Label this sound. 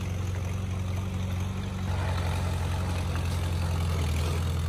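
engine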